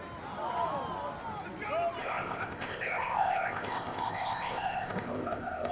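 Several people shouting and calling out over one another, with some splashing of water.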